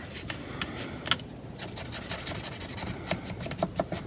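Parkoo permanent marker scribbling on small cardstock pieces, faint: a few light taps, then from about two seconds in a fast run of short scratchy strokes, several a second.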